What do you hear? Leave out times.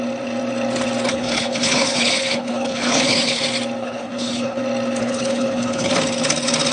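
Light metal clicks and knocks as a steel scroll chuck and a bark-covered redbud blank are fitted on a wood lathe.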